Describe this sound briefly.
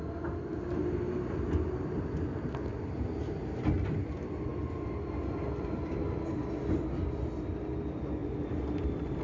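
MTR Kwun Tong Line M-Train heard from inside the car while running: a steady rumble of wheels on rail with a motor whine.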